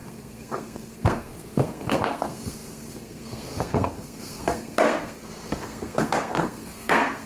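Hard plastic clacks and clicks from a red toolbox being handled and closed up: about a dozen irregular knocks, a few close together, the loudest about five and seven seconds in.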